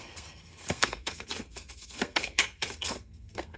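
A tarot deck being shuffled and handled: a run of irregular sharp clicks and taps of cards striking each other and the table.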